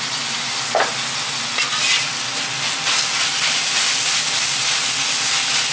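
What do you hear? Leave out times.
Steady kitchen hiss with a faint steady tone and a few isolated clicks.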